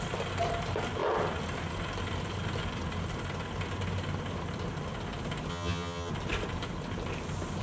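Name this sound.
plastic toy parts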